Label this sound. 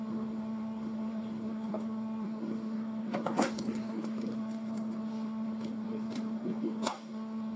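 welder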